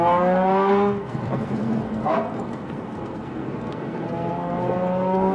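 Nissan Fairlady Z Z34's 3.7-litre V6 engine heard from inside the cabin, revving up under acceleration for about two seconds, easing off, giving a brief rev about two seconds in, then pulling up in pitch again.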